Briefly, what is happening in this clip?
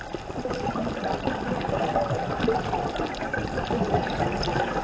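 Underwater sound of a scuba diver breathing.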